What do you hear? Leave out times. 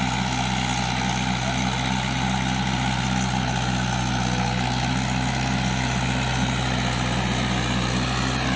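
Swaraj 843 XM tractor's three-cylinder diesel engine running steadily under load as the tractor climbs a sandy slope.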